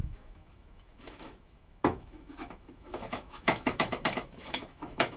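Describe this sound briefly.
Irregular light clicks and knocks of metal parts being handled by gloved hands at the front of a car's engine bay.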